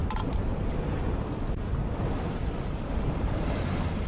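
Wind buffeting the microphone over a steady outdoor hush, with two or three sharp clicks right at the start. Near the end the sound changes suddenly to louder wind and sea noise.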